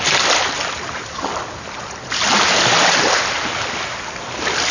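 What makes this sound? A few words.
sea waves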